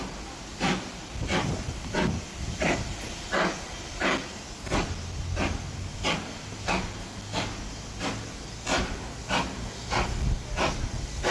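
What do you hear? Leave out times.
Steam locomotive, a BR 'Britannia' class Pacific, pulling away slowly.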